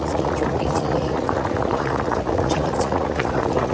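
Rice boiling hard in a pan of water: a steady, dense bubbling with many small pops.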